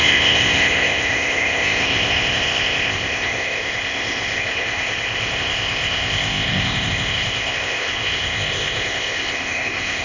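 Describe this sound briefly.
Random orbital polisher running steadily with wet sandpaper on it, sanding the faded outer layer off a plastic headlight lens.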